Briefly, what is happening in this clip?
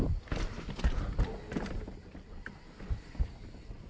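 Mountain bike rattling over rough, rocky trail: irregular knocks and thumps from the tyres and frame hitting rocks and roots, over a low rumble.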